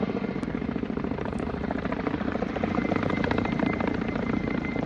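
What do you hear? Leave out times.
Firefighting helicopter flying overhead, its rotor chopping steadily under a thin, steady high whine.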